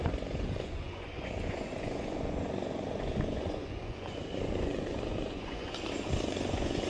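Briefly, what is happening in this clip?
Riding noise from a bicycle rolling over brick paving.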